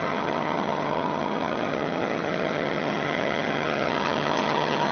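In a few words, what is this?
RC truck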